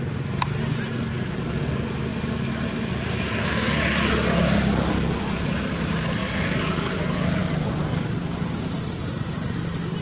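Distant engine drone, likely a passing vehicle or aircraft, swelling to its loudest about four and a half seconds in and then slowly fading.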